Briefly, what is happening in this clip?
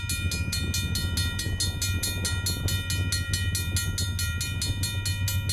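Freight train approaching from a distance behind two GE diesel locomotives, a Dash 8-40C and a Dash 9-40CW.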